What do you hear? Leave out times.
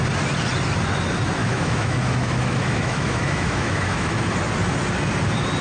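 Steady rushing of water on an indoor surf simulator, a thin sheet of pumped water pouring up the padded wave ramp, with a low rumble underneath.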